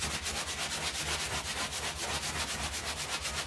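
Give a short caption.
Rapid back-and-forth scrubbing of a bathtub floor with a gloved hand and pad, a dense scratchy rubbing that stops briefly a few times.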